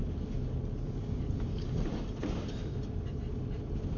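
Van driving along at low speed, heard from inside the cab: a steady low rumble of engine and road noise.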